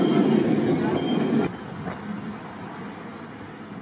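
Narrow-gauge railway coaches rolling past close by, their wheels running on the rails. The loud rolling noise drops suddenly about one and a half seconds in as the last coach clears, leaving the quieter sound of the train moving away.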